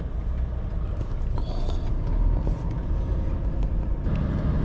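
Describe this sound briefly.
A lorry's diesel engine running, heard from inside the cab.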